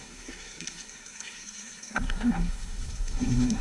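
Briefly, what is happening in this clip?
Underwater sound through an action camera's waterproof housing.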